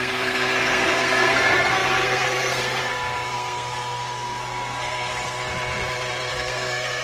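Small gas engine of a Century 800-size radio-controlled gasser model running in flight, a steady buzzing tone whose pitch shifts as it moves. It is loudest about one and a half seconds in, the pitch drops about two and a half seconds in, and it climbs again near the end.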